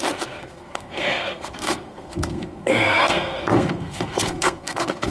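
Bricks knocking and scraping as they are lifted, shifted and set down by hand on a metal roof patch: irregular sharp knocks, the loudest about three and a half seconds in, between short stretches of scraping.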